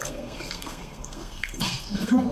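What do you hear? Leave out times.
Pani puri being eaten: crisp, hollow puris filled with spiced water crunched and slurped, in a run of short wet crackles and clicks.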